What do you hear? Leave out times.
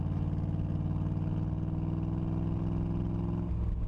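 Factory Five Cobra replica's engine working hard through an autocross run, heard from the open cockpit.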